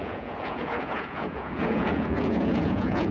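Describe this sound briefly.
Fighter jet flying a display pass.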